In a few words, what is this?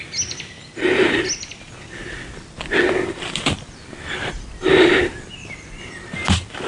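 breathing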